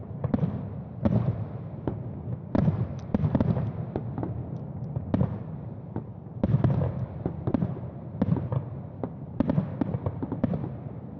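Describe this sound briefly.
Fireworks display.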